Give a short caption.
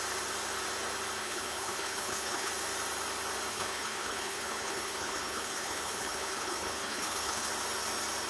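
Electric pressure washer rinsing a car: the motor and pump hum steadily under the spray of the water jet.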